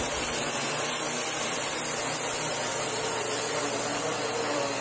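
Miele Dynamic U1 upright vacuum cleaner running steadily, a constant rushing hiss over a low motor hum, as it is pushed across the carpet.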